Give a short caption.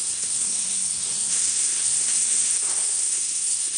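Two Aster BR 86 Gauge 1 live-steam tank locomotives working a train double-headed, giving off a loud, steady hiss of steam that steps up and down in level several times.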